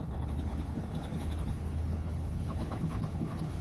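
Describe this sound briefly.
Scratch-off lottery ticket being scratched, a faint scraping of the coating in short strokes.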